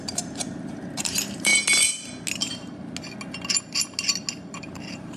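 Metal parts of a chrome Sloan flushometer valve clinking and knocking as the handle assembly is taken out and the valve body is handled on a concrete floor. There are many small clicks, with the loudest ringing clinks about two seconds in and again about four seconds in.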